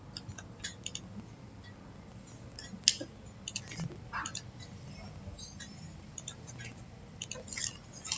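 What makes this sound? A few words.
keyboard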